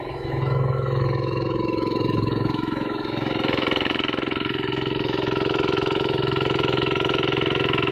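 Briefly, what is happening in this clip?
Two-wheel hand tractor's single-cylinder diesel engine running steadily under load while working the soil.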